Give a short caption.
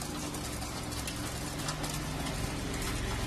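Areca nut (supari) cutting machine running: a steady hum under a constant rapid clicking and rattling.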